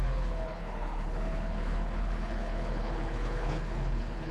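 Ursus 914 tractor's diesel engine running steadily, heard from inside the cab, with a faint whine that drifts a little in pitch.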